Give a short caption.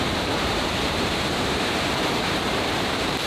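Ocean surf.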